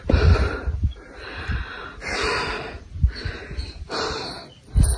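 A hiker breathing heavily, out of breath from the climb, with slow breaths about once a second. A few low thumps from footsteps or the phone being handled come in between.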